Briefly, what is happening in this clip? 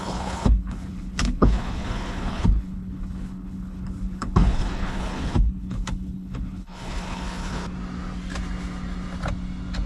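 Electric motor of a Nissan X-Trail's panoramic sunroof running with a steady hum inside the cabin.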